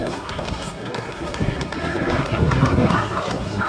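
Men's voices shouting and calling across a rugby field, louder and more crowded from about two seconds in.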